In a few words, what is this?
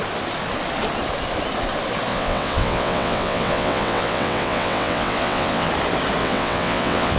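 stream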